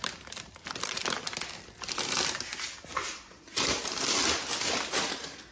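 Crinkling, rustling noise with many small clicks, coming and going in patches. It is loudest about three and a half to four and a half seconds in and fades away near the end.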